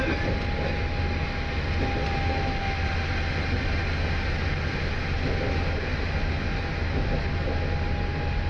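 Diesel railcar on the Nemuro Line heard from inside the cabin while running: a steady rumble of engine and wheels on rail, with a faint steady high whine over it.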